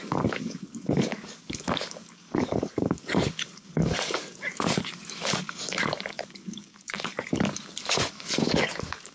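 Footsteps crunching in a thin layer of fresh snow, at an uneven walking pace of two or three steps a second.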